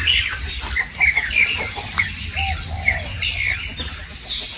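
Birds chirping and calling in quick, scattered short notes over a steady low rumble.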